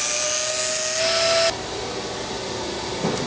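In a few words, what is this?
air drill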